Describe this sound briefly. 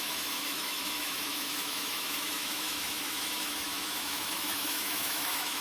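Vertical band sawmill running steadily as its blade saws a wooden plank on the carriage: an even machine drone with a steady whine over a broad hiss.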